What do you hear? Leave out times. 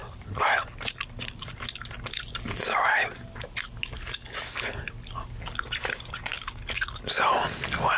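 Gum being chewed close to a microphone: a run of wet smacking and clicking mouth sounds, with a few louder smacks spread through.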